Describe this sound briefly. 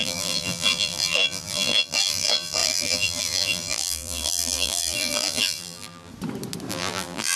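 A spatula scrapes and clinks against an aluminium kadai as whole coriander and cumin seeds are stirred and dry-roasted, the seeds rattling in the pan.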